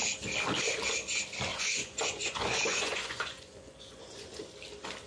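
Water sloshing and splashing in a plastic basin as rubber-gloved hands scrub a wet cat, in irregular bursts that die down about three and a half seconds in.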